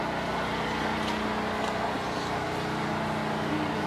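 A running motor's steady hum.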